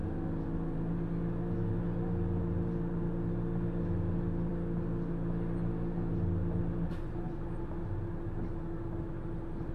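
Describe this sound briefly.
Vehicle engine running steadily while creeping through slow traffic, heard from inside the cab.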